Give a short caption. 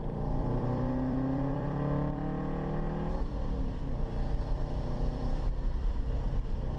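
Car engine heard from inside the cabin while lapping a race course, its pitch climbing under acceleration and falling back several times.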